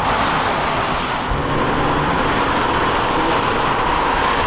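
Cars on wet tarmac: a steady hiss of tyres through standing water, with engine noise underneath and no single standout event.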